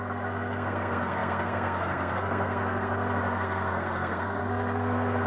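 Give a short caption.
Backhoe loader's engine running steadily as the machine digs a trench.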